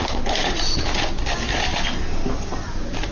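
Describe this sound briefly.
Leaves being tucked under a small plastic plant pot by hand, crackling and rustling faintly, with scattered small clicks as the pot shifts on a wooden tray.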